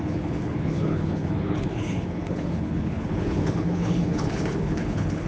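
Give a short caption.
Mercedes-Benz Citaro C2 hybrid city bus standing at a stop with its diesel engine idling, a steady low rumble.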